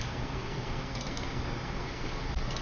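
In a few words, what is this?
computer mouse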